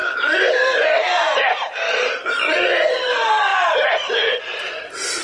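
A man's wordless, high-pitched giggling and wavering vocal noises, dying down near the end.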